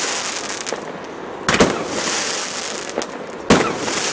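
Aerial fireworks shells bursting with sharp bangs: a close double bang nearly two seconds in and another about two seconds later, with a steady high hiss between the bursts.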